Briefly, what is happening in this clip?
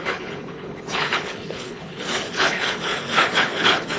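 Metal ladder being hauled and dragged over packed snow.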